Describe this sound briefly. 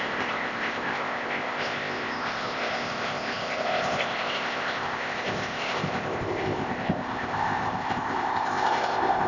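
Tatra 815 UDS-114 telescopic excavator working: its diesel engine runs steadily under hydraulic load, with a faint whine that comes and goes as the boom digs soil and swings to load the tipper.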